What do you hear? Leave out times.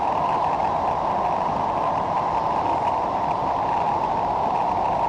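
Steady running noise of a Singapore MRT train heard from inside the passenger car: a loud, even rumble and hum of wheels on rail and running gear, holding level throughout.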